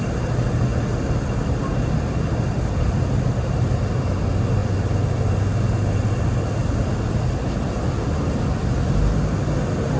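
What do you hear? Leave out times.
1974 GMC Vandura van's engine idling with a steady low rumble.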